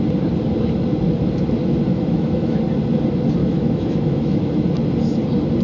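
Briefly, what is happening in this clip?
Cabin noise inside a Ryanair Boeing 737-800 on its takeoff run: the CFM56 jet engines at takeoff thrust and the runway rumble make a steady, deep roar, with a few faint rattles.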